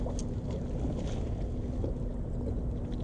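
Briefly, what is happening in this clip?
Wind buffeting the microphone of a camera mounted on a bass boat: a loud, steady low rumble with a faint steady hum under it and a few light ticks.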